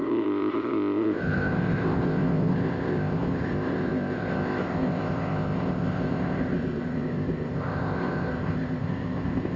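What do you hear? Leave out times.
Yamaha R1 inline-four engine heard onboard at racing speed. It revs up hard through the gears with quick upshifts that each cut the pitch briefly.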